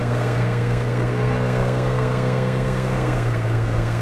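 Hidea 30 hp outboard motor running steadily at cruising speed, its even drone over a rush of wind and water from the moving boat.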